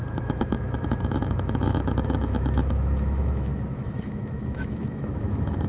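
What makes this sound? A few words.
bus engine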